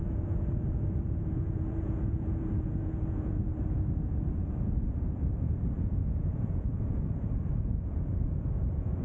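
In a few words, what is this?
wind noise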